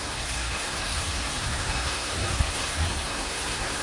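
Steady rushing of water flowing through fish hatchery tanks, under an uneven low rumble.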